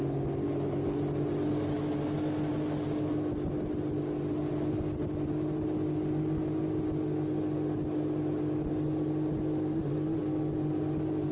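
Suzuki outboard motor running at a steady speed, driving a PVC inflatable boat. A brief rush of hiss comes about a second in.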